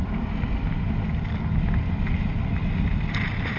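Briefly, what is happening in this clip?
Tow vehicle driving across dry hardpan with wind rushing over a camera mounted on it.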